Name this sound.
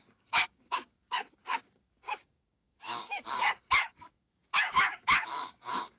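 dog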